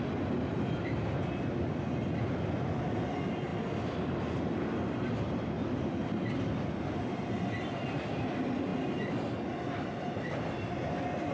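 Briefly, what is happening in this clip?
Double-stack intermodal container cars rolling past at close range: a loud, steady rumble and clatter of steel wheels on the rails, with brief high squeaks from the wheels now and then.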